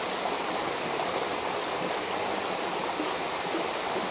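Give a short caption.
Running water of a stream below a waterfall, rushing steadily and evenly without a break.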